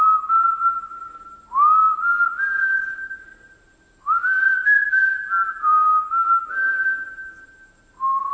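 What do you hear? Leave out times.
A person whistling a slow, idle tune in five phrases, each starting with an upward scoop and stepping between held notes, with short pauses between the phrases.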